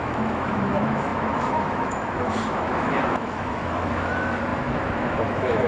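City street ambience: steady traffic noise with a low rumble, and passers-by talking faintly in the background.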